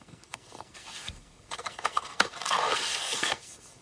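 Cardboard and paper scraping and rustling as a card tuck box is worked open and its contents slid out: a few faint ticks, then a dry rustle lasting about two seconds in the middle.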